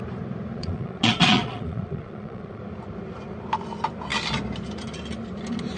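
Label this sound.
hand tools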